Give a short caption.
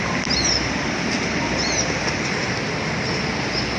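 Small birds chirping.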